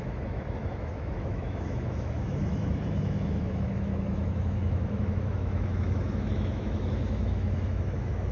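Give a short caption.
Steady low rumble of a commuter rail diesel locomotive's engine as the train pulls away down the line.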